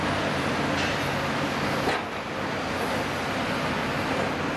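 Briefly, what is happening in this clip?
Caterpillar 320D L excavator's diesel engine running steadily as it digs and swings mud, over a dense background rumble of city traffic. A few sharp knocks stand out.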